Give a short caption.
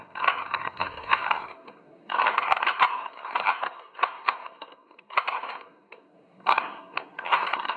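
A plastic 3x3 Rubik's Cube turned rapidly by hand during a timed solve.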